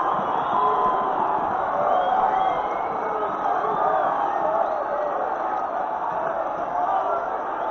Serra Dourada, Jogo do Vila Nova F.C.
Jogo do Vila Nova pela Serie B de 2009